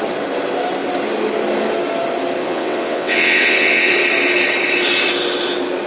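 JNR 117-series electric train coming to a stop, its equipment humming steadily. About three seconds in, a loud hiss of released compressed air starts, shifts higher in pitch for its last part, and cuts off about five and a half seconds in.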